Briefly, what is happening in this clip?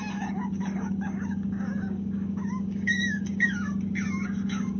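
Cavalier King Charles Spaniel puppy crying to be let out of its pen.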